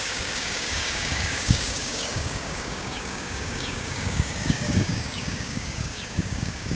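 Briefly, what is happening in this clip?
Garden-hose foam cannon (Foam Blaster 6) on its medium foam setting spraying foam onto a car body.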